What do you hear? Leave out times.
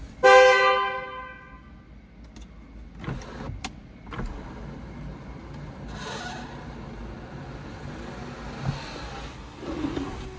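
Power sunroof of a 2013 Mercedes-Benz E350: switch clicks.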